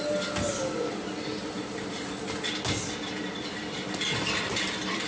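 Boxing gloves punching a double-end bag: scattered sharp smacks as the bag is hit and rebounds on its cords, the loudest hit about three seconds in and a quicker run of hits after four seconds.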